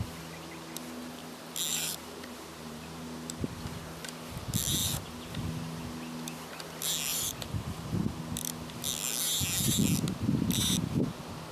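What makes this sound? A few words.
insect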